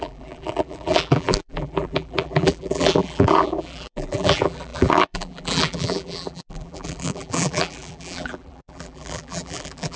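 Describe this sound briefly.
A wooden toy knife cuts through wooden play food whose pieces are held together with hook-and-loop fastener. It gives short ripping rasps as the pieces tear apart, along with taps and knocks of wood on a wooden cutting board, repeated at irregular intervals.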